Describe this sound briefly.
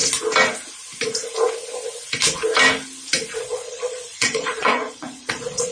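Wooden spatula scraping and knocking against an aluminium pot while sliced onions fry in oil with a faint sizzle. The strokes are irregular.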